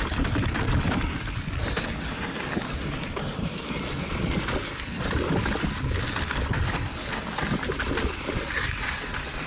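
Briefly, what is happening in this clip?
Transition Patrol carbon mountain bike descending a rough dirt-and-rock trail: continuous tyre roar on the ground with the bike rattling and jolting over bumps, and wind buffeting the microphone.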